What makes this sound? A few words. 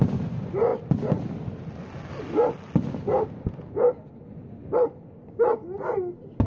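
dog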